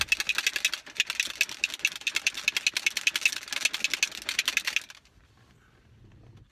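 A protein shaker bottle holding whey protein powder and almond milk being shaken hard to mix a shake: a fast, even run of sloshing rattles that stops suddenly about four and a half seconds in.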